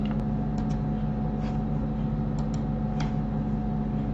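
Scattered clicks of a computer mouse and keyboard, about eight at uneven intervals, over a steady low electrical hum.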